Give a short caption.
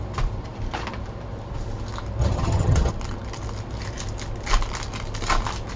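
Packaging of a box of Upper Deck Synergy hockey cards being torn open and crinkled by hand: scattered short crackles, tears and small taps, a few of them sharper and louder.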